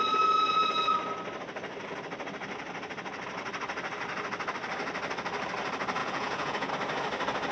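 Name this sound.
steam locomotive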